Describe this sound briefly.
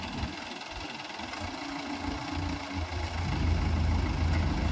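Diesel tractor engines, a Preet 6049 and a Samman.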